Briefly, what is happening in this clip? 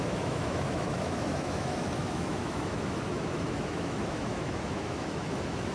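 Steady rush of flowing water, an even noise that holds at a constant level throughout.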